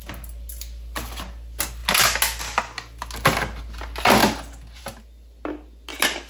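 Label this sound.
bottles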